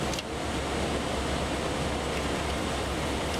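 Steady rushing cockpit noise of an Airbus A319 in flight, the even roar of airflow and ventilation, with a faint click just under half a second in.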